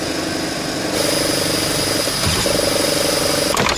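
Braille embosser printing, a steady mechanical chatter of rapid ticks over a machine hum that grows louder about a second in. A sharp knock comes near the end.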